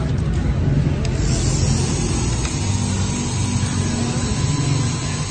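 Manual engraving machine's spindle running steadily as its cutter engraves a black plastic tag plate, a low motor hum with a high hiss that comes in about a second in.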